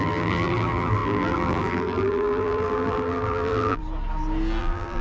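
A drift car's engine revving hard, its note climbing, while its tyres screech in a sideways slide. About three and a half seconds in, the tyre screech cuts off abruptly and the engine note carries on.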